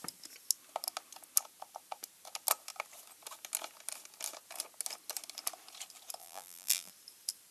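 Small precision screwdriver undoing the screws that hold on a plastic battery-compartment base, with the case handled in the hand: a run of light, irregular clicks and ticks, several a second.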